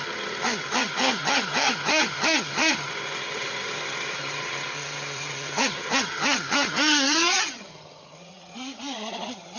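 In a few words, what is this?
RC nitro engine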